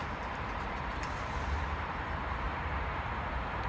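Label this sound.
ambient noise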